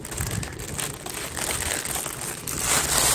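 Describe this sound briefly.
Packaging being crinkled and rustled by hand in irregular crackling bursts.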